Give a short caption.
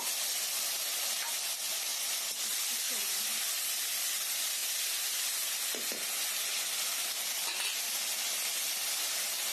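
Freshly ground wet masala paste sizzling steadily in hot oil with fried onions in a kadhai, with a few faint knocks now and then.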